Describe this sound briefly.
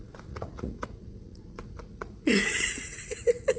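A black kitten pawing and clawing at a fleece blanket on a wooden table.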